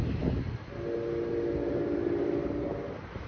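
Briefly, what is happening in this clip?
EMD GP40PH-2B diesel locomotive pulling away.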